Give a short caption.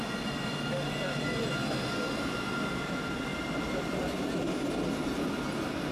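Alstom Citadis electric tram moving off along the platform and passing: steady whine from its electric drive over rolling wheel noise on the rails.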